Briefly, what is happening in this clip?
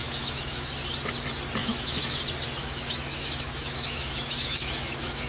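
Many white-eyes (Zosterops) chirping and twittering together in a dense, continuous stream of rapid high notes, with a steady low hum underneath.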